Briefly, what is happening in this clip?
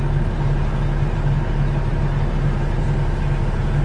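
Heavy diesel engine idling with a steady low hum, heard from inside a semi-truck's cab.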